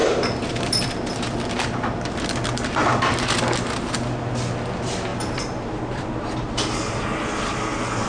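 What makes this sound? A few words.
kitchen utensils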